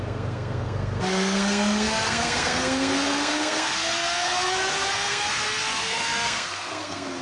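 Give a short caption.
Supercharged LS9 V8 of a Corvette ZR1 on a chassis dyno.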